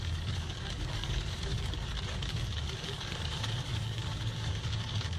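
Steady engine and tyre rumble heard from inside a moving car, with a constant hiss of tyres on a wet, snow-covered road.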